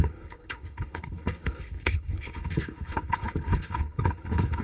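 Phillips screwdriver backing small screws out of a flimsy sheet-metal reflector inside an LED floodlight's metal case: a dense, irregular run of small clicks and ticks as the tip works the screws and the thin reflector shifts under the hand.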